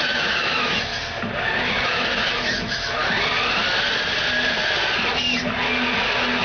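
1/10-scale 6x6 RC truck's Novak Goat brushless crawler motor and gear drivetrain whining, the pitch rising and falling with the throttle. It eases briefly about one and a half, three and five and a half seconds in.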